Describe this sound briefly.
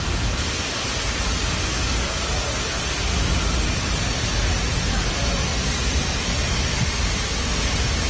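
Loud, steady rush of water from an indoor rainforest exhibit's waterfall running hard during its simulated rainstorm, with a deep rumble underneath.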